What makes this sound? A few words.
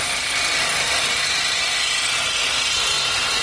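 power saw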